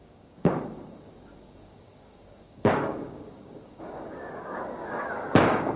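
Aerial firework shells bursting overhead: single booms about two seconds apart, each echoing away, then a noisy rush followed by two booms in quick succession near the end.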